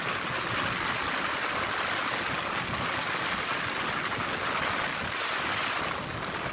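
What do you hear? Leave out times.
Heavy wind rushing over the microphone on a sportbike at full speed: a loud, steady roar of wind noise that covers any clear engine note.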